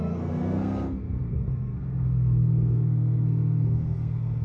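Dodge Hellcat's supercharged 6.2-litre HEMI V8, heard from inside the cabin, accelerating with a rising pitch for about a second, then dropping off and settling into a steady drone while cruising. With its exhaust just repaired, it actually sounds like a normal car.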